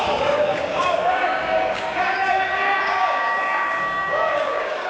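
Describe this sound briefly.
Basketball game in an echoing gym: the ball bouncing on the hardwood court, with players and spectators calling out.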